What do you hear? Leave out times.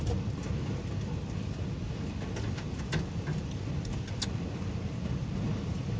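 Heavy rain mixed with small hail pelting a vehicle, heard from inside the cabin: a steady drumming on the roof and windshield, with scattered sharp ticks of hailstones striking the car.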